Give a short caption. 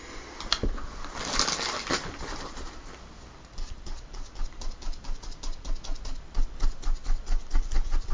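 Small paintbrush scratching and tapping on paper over a cardboard board in quick, repeated strokes and dabs, building up ink wash.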